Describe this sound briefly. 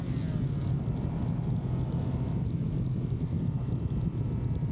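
Lamborghini Countach's 5.2-litre V12 engine driving on the road.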